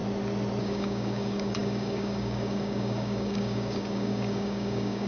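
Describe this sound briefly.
Steady mechanical hum with a low, evenly pulsing drone and a few faint clicks.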